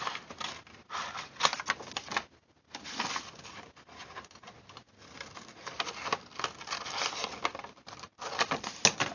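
Scissors cutting through a folded sheet of thin printed paper, with the paper rustling and crinkling as it is handled. The sounds come in irregular bursts, with brief pauses about three seconds in and again about eight seconds in.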